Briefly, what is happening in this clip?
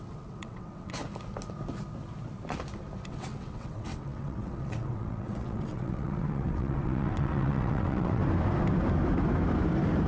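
Scattered light clicks and taps.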